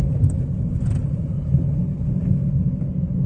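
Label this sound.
car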